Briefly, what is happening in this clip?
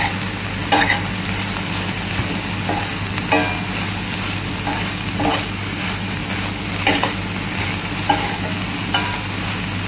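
Shredded chicken, onion and capsicum sautéing and being stirred in a steel pan: a steady sizzle with frequent irregular clicks and scrapes of the stirring utensil against the pan.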